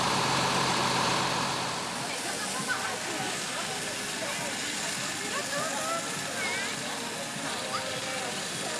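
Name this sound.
fire engine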